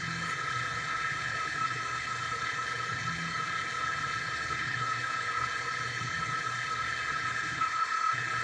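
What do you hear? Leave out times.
Small benchtop CNC mill running at 2500 rpm, its 1/4-inch two-flute carbide end mill cutting acetal plastic, with a steady high whine over a low, uneven pulsing.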